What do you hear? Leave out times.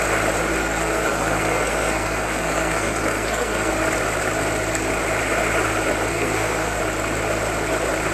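Outboard motor on a small inflatable boat running steadily at low trolling speed, with water rushing along the hull. A few light clicks stand out above the hum.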